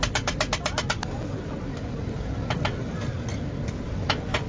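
A quick, even run of sharp clicks, about eight a second, stops a little over a second in. A handful of scattered clicks follow later. Under them runs a steady low rumble of background noise.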